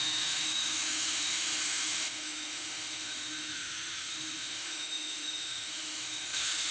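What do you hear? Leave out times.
Electric drill spinning a sandpaper disc against a motorcycle's chrome fork tube, with a steady motor whine.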